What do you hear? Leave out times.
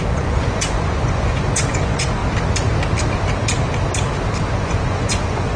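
A man chewing food.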